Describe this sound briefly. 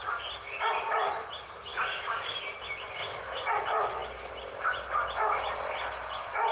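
A dog barking over and over, in short runs of several barks with brief gaps between them.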